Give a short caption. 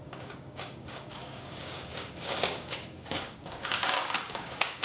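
Cardboard shipping box being handled and opened by hand.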